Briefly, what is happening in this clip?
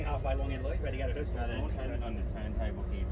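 Steady low hum and rumble of a modern train's onboard equipment inside its driver's cab.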